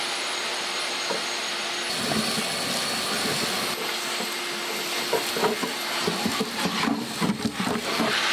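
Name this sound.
dust extractor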